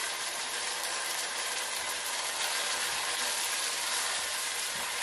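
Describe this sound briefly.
Onion, ginger, garlic, dried chillies and freshly added tomato sizzling steadily in hot oil: the tempering for a sambar, frying until the tomato softens.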